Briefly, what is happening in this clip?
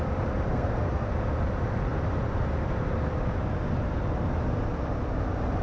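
Yamaha MT-07's 689 cc parallel-twin engine pulling at a steady highway cruise, mixed with heavy wind rush on the microphone. The engine note drifts gently.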